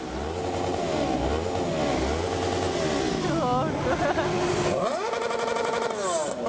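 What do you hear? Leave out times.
A large group of motorcycles idling and revving as they pull away together, many engines rising and falling in pitch over one another.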